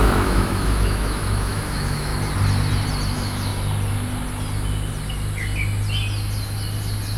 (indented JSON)
{
  "title": "Shuangxi Park, Taipei - Early in the morning",
  "date": "2012-06-23 05:00:00",
  "description": "Shuangxi Park and Chinese Garden, Sony PCM D50 + Soundman OKM II",
  "latitude": "25.10",
  "longitude": "121.53",
  "altitude": "18",
  "timezone": "Asia/Taipei"
}